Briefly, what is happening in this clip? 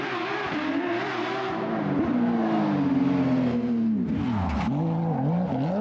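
Rally car engines at full throttle.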